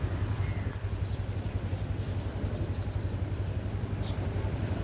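Swollen monsoon floodwater rushing in a river: a steady, continuous roar with a deep rumble underneath.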